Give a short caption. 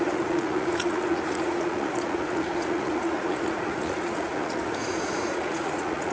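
A steady machine hum holding one constant tone, with a rushing noise under it. Faint scattered clicks of fingers mixing rice on a steel plate come through over it.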